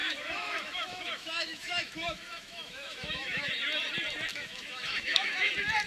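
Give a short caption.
Football players shouting to one another during play, several voices overlapping and calling at once.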